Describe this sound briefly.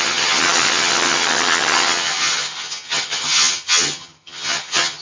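Large plastic bag crinkling, with dry white sage leaves and stems rustling, as the plant material is pulled out by hand and packed into a perforated metal still basket. The crinkling runs in long stretches broken by a few short pauses.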